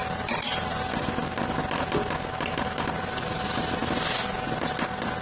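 A run of irregular sharp clicks and taps: small magnets being set back onto a laminated steel block, then a wire lead tapped on and off a 6-volt battery terminal to pulse DC through a coil.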